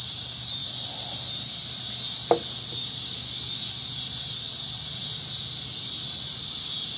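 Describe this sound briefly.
A dense chorus of insects chirring steadily at dusk, a high-pitched pulsing drone.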